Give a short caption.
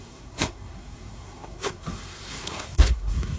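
Fluffy white slime squished and pulled apart by hand: soft squelching with about five sharp crackles or pops spread through it.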